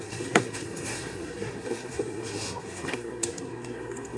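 A few small clicks and taps, one sharper click about half a second in, over a steady low hum of room tone.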